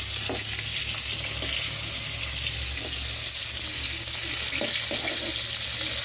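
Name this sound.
frying fish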